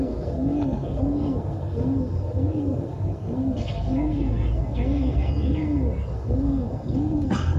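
A dove cooing: a steady run of short, soft coos, each rising and falling in pitch, about one and a half a second. Small birds chirp faintly at a much higher pitch in the middle, and there is one sharp click near the end.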